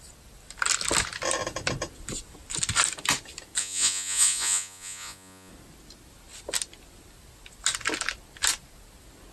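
Thin rice paper crinkling as it is handled, mixed with light clicks and taps, starting about half a second in; a few separate sharp clicks follow near the end.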